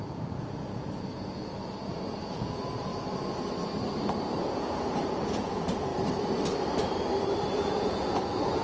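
Low-floor electric tram passing close while turning through a street curve. Its running noise grows louder as it nears. A few sharp clicks come about five and a half to six and a half seconds in, and a faint high squeal follows near the end.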